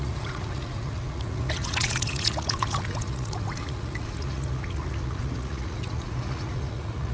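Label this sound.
water splashing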